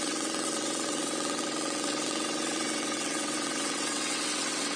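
Engine-driven homemade circular saw bench ripping a board of waru wood: the engine runs steadily under load while the blade cuts with a steady hiss.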